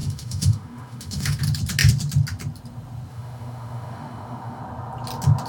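Typing on a computer keyboard: quick runs of keystrokes in the first two or three seconds, a pause of about two seconds, then another short run near the end.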